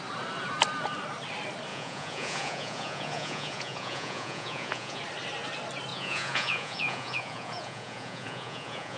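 Outdoor background noise full of short, high chirping calls, with a cluster of louder chirps about six and a half seconds in. A single sharp click comes about half a second in.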